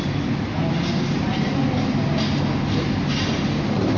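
Steady low rumble of an indoor wrestling training hall, with indistinct voices and faint scuffling of wrestlers grappling on the mats.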